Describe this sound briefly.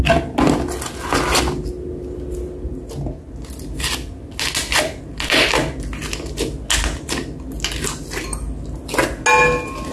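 Slime with foam beads being squished, kneaded and pulled by hand, giving irregular sticky crackles and pops.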